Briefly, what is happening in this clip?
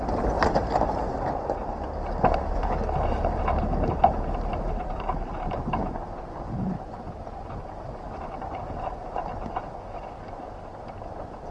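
An off-road vehicle driving slowly over a stony dry riverbed track: steady running noise with frequent knocks and rattles as the tyres go over rocks.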